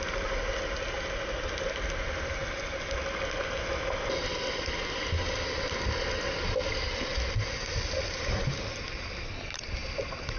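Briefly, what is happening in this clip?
Underwater water noise muffled through a GoPro Hero 3+'s waterproof housing: a steady wash with scattered knocks and clicks.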